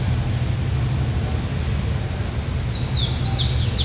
Soundscapes > Urban
Field recording in the botanical garden of Rio de Janeiro. Date: 2025/12/01 Time: 9 am Recorder: Rode Wireless Pro w. internal microphones